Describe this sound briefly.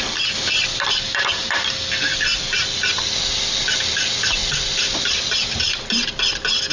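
A fork beating eggs in a bowl.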